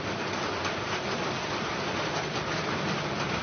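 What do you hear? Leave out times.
A thick kalamay mixture being stirred in a wide metal wok over a gas burner: a spoon scraping and working the sticky mixture over a steady hiss.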